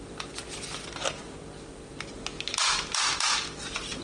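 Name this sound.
toy gun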